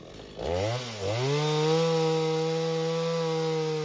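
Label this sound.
chainsaw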